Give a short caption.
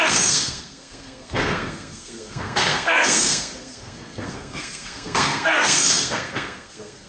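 Kicks and knee strikes landing on leather Thai kick pads.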